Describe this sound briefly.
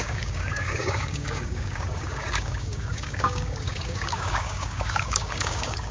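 Water sloshing and trickling, with scattered small clicks and rustles, as water chestnuts are picked by hand from floating vines in waist-deep water, over a steady low rumble.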